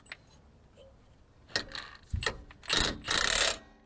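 Milwaukee cordless impact wrench driving the lower shock-mount nut in short bursts. The loudest run comes about two and a half seconds in, after a few small clicks of the socket and wrench being fitted.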